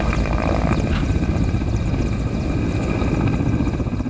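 Mi-8 twin-turbine helicopter flying away: steady rotor blade chop under a high turbine whine, growing slowly fainter, then fading out near the end.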